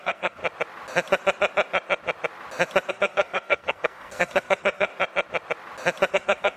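A man laughing hard and without pause into a handheld microphone: runs of rapid "ha-ha-ha" pulses, about seven a second, each run lasting roughly a second and a half and broken by a quick breath.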